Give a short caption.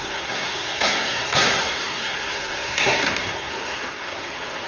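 Small propane torch burning with a steady hiss while heat-shrinking a cable's breakout boot.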